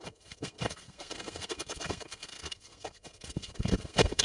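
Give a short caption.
Hand scraper scraping a wooden pad: a run of irregular scrapes and knocks.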